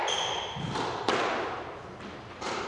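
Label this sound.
squash ball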